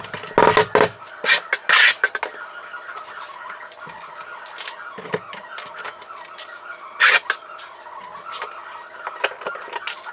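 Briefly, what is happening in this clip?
Steel trowel scraping thin-set mortar across the back of a large-format tile.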